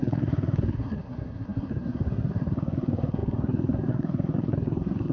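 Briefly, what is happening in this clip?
Motorcycle engine running steadily while riding.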